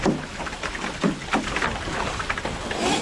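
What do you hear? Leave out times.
Sailing catamaran hulls running through choppy lake water: irregular splashes and slaps of water against the hulls over a steady rush of water.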